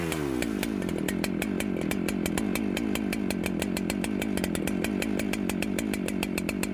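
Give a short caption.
Husqvarna 394 two-stroke chainsaw cutting through a large log. The engine revs up and drops back again and again, with two long stretches of steady, lower running while the chain is pulling in the cut.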